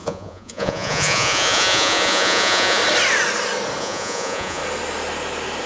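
Makita LS1219L mitre saw switched on with no cut: its motor spins up with a rising whine about half a second in, runs, then winds down with a falling whine a few seconds later. Through all this the Festool CTL MIDI extractor, started automatically by the saw, runs steadily and keeps going after the saw has stopped.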